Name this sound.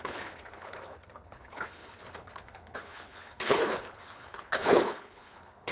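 cement mixing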